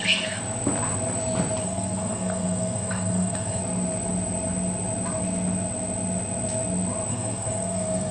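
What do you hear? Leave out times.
Pottery wheel motor humming steadily as the wheel spins.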